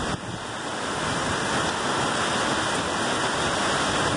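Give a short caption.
Heavy rain and gusting wind of a severe thunderstorm: a steady rushing noise that swells and eases, with wind buffeting the microphone.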